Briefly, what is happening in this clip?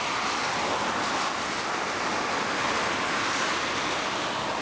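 Road traffic passing on a wet road: the tyre hiss swells and fades as cars go by, over steady wind noise on the microphone.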